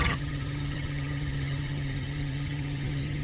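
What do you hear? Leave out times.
Kubota compact tractor engine running just after being started.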